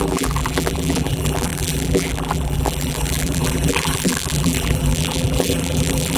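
Cars' engines running at low speed as convertibles roll slowly past close by, a steady low rumble with a sharp knock about three and a half seconds in.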